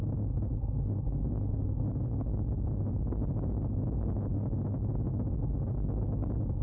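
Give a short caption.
Steady, loud wind rumble on the microphone of a bicycle-mounted camera, with the rush of the ride, during a fast road descent at about 65–70 km/h.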